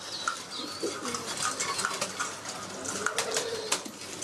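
Domestic pigeons cooing in a loft, several soft rolling coos overlapping, with scattered short clicks.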